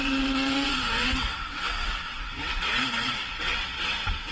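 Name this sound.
snowmobile engine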